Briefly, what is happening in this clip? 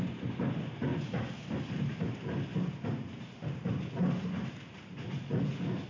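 ED4M electric train running between stations, heard from inside the passenger car: a steady low rumble with irregular clatter of wheels over the rail joints.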